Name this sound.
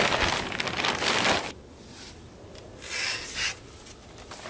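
plastic sheet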